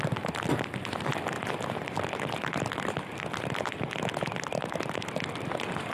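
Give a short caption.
Choppy sea surf washing and splashing close by: a dense, crackling wash of many small splashes, with no let-up.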